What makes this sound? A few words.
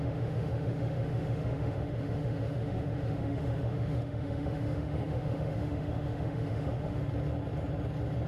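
car engine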